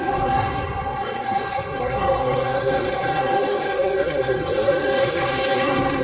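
Kansas City Southern GE locomotive's Nathan Airchime K5HL-series five-chime air horn sounding one long, unbroken blast, getting a little louder about two seconds in.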